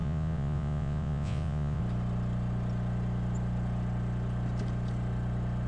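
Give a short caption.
Small engine running steadily at constant speed, a low even drone.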